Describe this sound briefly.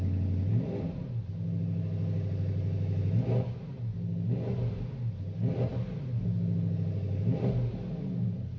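Porsche Panamera GTS twin-turbo 4.0-litre V8.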